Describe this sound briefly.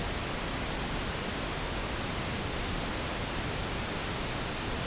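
Steady, unchanging pink noise: an even hiss spread across the whole range of pitch, with no tones or breaks.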